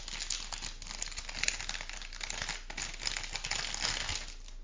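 Plastic and anti-static shielding bags crinkling and rustling as hands unwrap a small expansion card; the crinkling dies away near the end.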